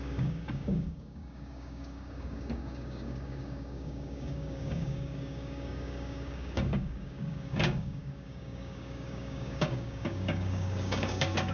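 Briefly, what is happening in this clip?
Cat 305E2 mini excavator's diesel engine running as its hydraulic arm works.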